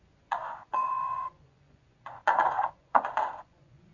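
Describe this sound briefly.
DCC sound from a sound-fitted model diesel locomotive on a model railway layout.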